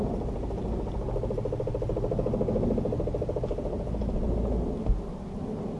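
Baitcasting reel whirring for a couple of seconds as its spool and gears turn, with an even fast ticking, then a low bump near the end.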